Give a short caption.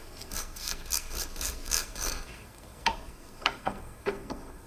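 Small clicks and scrapes of metal gears and a cast gearbox cover being fitted onto a stripped kitchen mixer motor.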